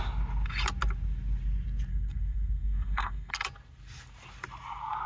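Sharp mechanical clicks and clacks from a Benjamin Bulldog .457 air rifle being readied: the side lever cocked and a slug loaded through the single-shot tray. Two clicks come about a second in and a few more at about three to three and a half seconds. Low wind rumble sits underneath until about three and a half seconds, and a soft hiss comes near the end.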